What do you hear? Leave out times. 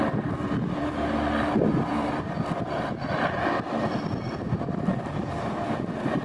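Virginia & Truckee Railroad train running past at a distance.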